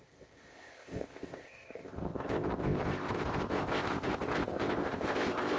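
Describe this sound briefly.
Wind buffeting the microphone in uneven gusts.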